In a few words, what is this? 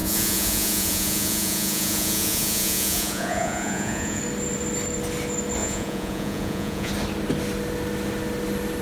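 squeegee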